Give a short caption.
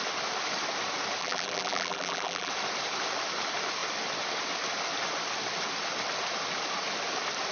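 Mountain stream tumbling in small cascades over boulders: a steady, even rush of water.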